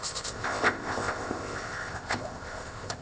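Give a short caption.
A paintbrush scrubbing blue colour onto a wooden bowl.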